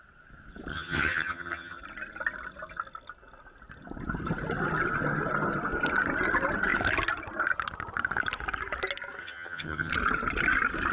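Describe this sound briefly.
A scuba diver breathing through a regulator underwater.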